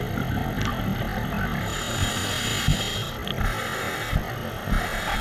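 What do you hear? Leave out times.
Scuba regulator breathing underwater.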